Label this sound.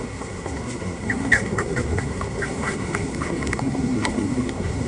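puppy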